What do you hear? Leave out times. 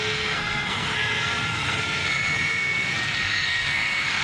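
KC-135R Stratotanker's CFM56 (F108) turbofan engines running at taxi power as the tanker rolls past: a steady jet rush with whining tones.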